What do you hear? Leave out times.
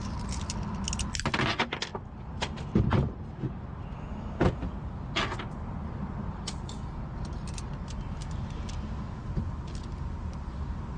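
A steel chain clinking and jangling as it is handled, with a few sharp metallic clicks.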